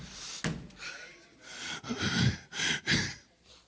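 A man breathing hard, a series of sharp gasps and heavy sighing breaths, the sharpest right at the start and about three seconds in.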